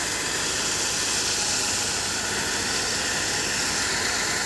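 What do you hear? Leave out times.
Paddy thresher running steadily, driven by a Swaraj 960 FE tractor's diesel engine, while bundles of paddy are fed into its drum. Loud, even machine noise with no pauses.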